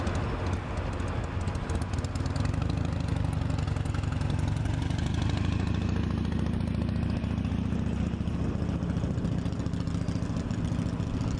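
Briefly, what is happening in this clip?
Motor vehicle engines running over a steady outdoor rumble.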